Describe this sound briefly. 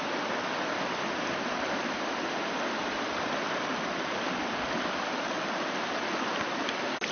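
River water rushing steadily over a shallow, rocky riffle.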